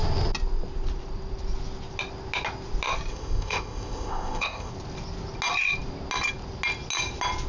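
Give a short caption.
A series of irregular clinks and knocks of hard objects, a few of them ringing briefly.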